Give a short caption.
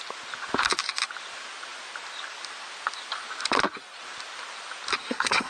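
Mountain bike being ridden: a steady hiss of tyres and wind, broken by sharp clunks and rattles from the bike going over bumps.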